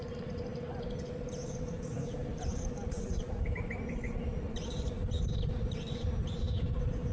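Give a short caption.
Swamp ambience of chirping insects and birds: short, rapidly pulsed trills repeat throughout, over a steady hum and a low rumble.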